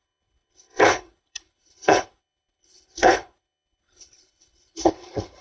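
Long kitchen knife slicing through a tomato and knocking on a wooden chopping board: four sharp knocks about a second apart, then a few softer knocks near the end.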